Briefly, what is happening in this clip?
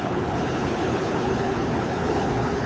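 N700S Shinkansen train pulling out and accelerating past.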